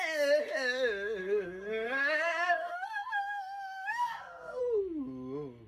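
A person singing a wordless vocal run to show off range: one long, warbling note that slides down, climbs back, jumps up high, then glides down and fades out low near the end.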